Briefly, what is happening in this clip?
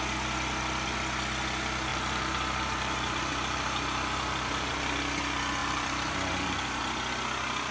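DuroMax XP4850EH dual-fuel portable generator engine, running on propane, being pull-started on its recoil starter. Two bursts of pulling.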